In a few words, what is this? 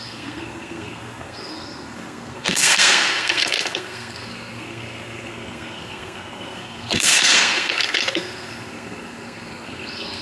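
rifle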